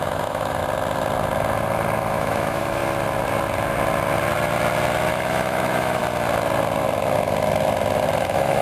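Paramotor's engine and propeller droning steadily in flight, its pitch wavering slightly and then rising near the end.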